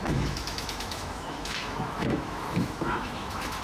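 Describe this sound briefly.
Car door of a Mercedes-AMG A45 being handled.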